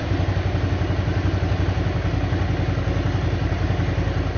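Ducati Scrambler's air-cooled L-twin engine idling steadily, just fired up, with an even firing beat.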